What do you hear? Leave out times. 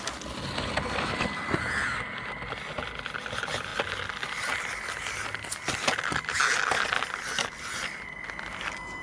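Panda Hobby Tetra X2 1/18 mini RC crawler driving over stony rubble: a thin electric motor whine that comes and goes, over continuous crunching and clicking of small tyres on gravel.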